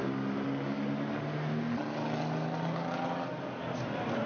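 Engines of pre-war vintage sports cars running as the cars drive past one after another. Their engine notes hold steady and step in pitch a couple of times.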